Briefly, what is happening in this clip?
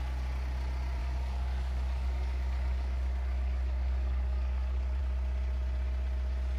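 Mitsubishi L200 pickup's diesel engine idling, a steady low rumble.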